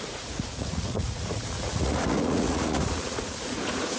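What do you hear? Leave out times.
Skis sliding and scraping over packed snow.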